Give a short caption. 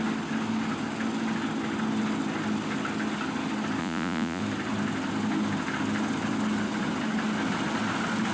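New Holland CR7.90 combine harvester's diesel engine and threshing machinery running steadily while it cuts barley: a constant low hum with a broad whirr above it, holding even throughout.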